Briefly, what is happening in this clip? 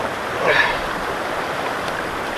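Floured brook trout frying in butter in a pan over a campfire: a steady sizzle, with the wood fire crackling and popping.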